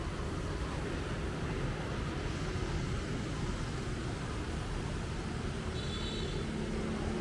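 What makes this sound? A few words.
traffic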